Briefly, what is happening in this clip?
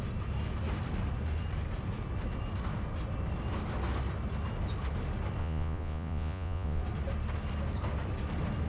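The 12-ton tracked unmanned RACER Heavy vehicle running, heard from on top of its hull: a steady low rumble of drive and tracks.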